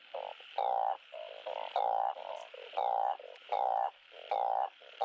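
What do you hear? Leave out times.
Male truncate-snouted burrowing frogs (Glyphoglossus molossus) giving their mating calls.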